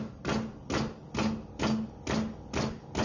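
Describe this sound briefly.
Senco FramePro 701XP pneumatic framing nailer test-fired into a wooden board, several dozen sharp shots after a short hiss: a few spaced shots first.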